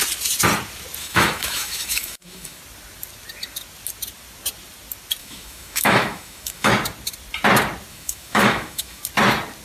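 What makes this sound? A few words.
rooster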